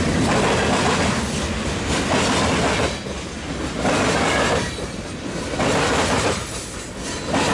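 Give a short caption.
Freight train cars rolling past.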